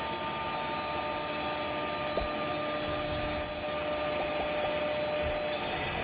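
CNC router spindle cutting MDF sheet with its dust extractor running: a steady whine over loud rushing noise. The higher part of the whine drops away about six seconds in.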